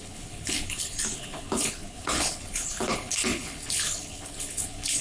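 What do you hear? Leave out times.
Eating sounds: metal spoons tapping and scraping against small ceramic bowls and plates, with wet mouth sounds of eating egg curry, in irregular clicks and short scrapes.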